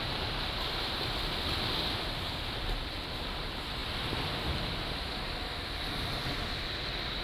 芹壁村, Beigan Township - On the rocky shore
On the rocky shore, Sound of the waves
15 October 2014, 12:19